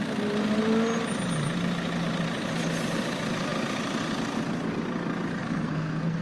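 A vehicle engine idling: a steady low hum whose pitch dips slightly about one and a half seconds in and then holds, over a steady rush of noise.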